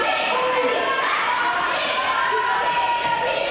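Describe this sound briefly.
A basketball being dribbled on a hardwood gym floor during play, the bounces echoing in a large hall over a steady mix of players' and spectators' voices.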